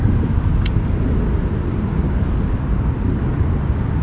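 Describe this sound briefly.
Wind buffeting the microphone in a steady low rumble.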